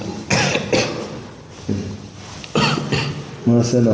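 A man coughing: two short coughs about half a second apart about a second in, then two more near three seconds.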